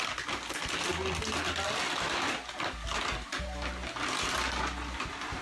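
A plastic-foil pouch of bacon crumbles crinkling and rustling as it is handled and shaken out over a frying pan, in many short crackles.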